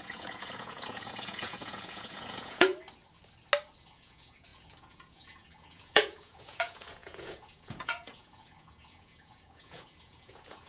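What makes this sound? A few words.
stockpot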